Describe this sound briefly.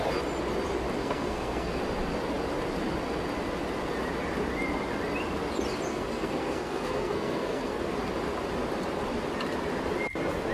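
Steady rushing of a waterfall, with a few faint, short high chirps over it.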